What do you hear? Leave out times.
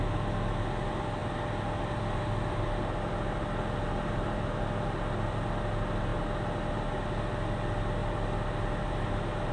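Steady drone of a single-engine light aircraft's engine and propeller heard inside the cockpit during cruise descent, with a constant low hum and a thin steady whine, no change in power.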